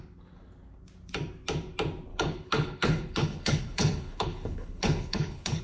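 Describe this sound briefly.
Small hammer tapping a brake-pad retaining pin into a Brembo four-pot brake caliper, metal on metal: a couple of knocks.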